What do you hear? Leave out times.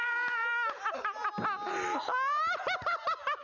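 Several people laughing hard together: rapid bursts of laughter from a few voices.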